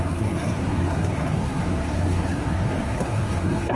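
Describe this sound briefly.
Fish cake strips frying in a hot skillet, with sharp clicks of a utensil against the pan.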